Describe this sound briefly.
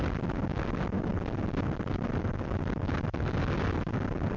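Motorcycle riding at speed, with loud, steady wind rush over the microphone and the engine running beneath it.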